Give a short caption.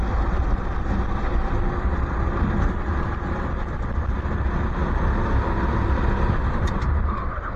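Go-kart engine running at racing speed, with heavy wind buffeting on the microphone.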